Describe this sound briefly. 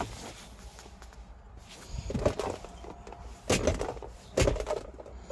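Plastic clacks and rustling of a Ford Escape's centre console armrest lid being unlatched and swung open.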